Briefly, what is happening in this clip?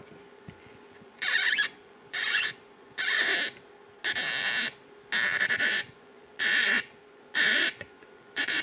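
Hand tap (M3 spiral-flute tap in a T-handle tap wrench) cutting threads into thin acrylic.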